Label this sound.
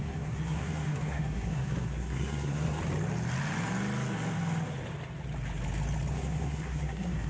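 jeep engine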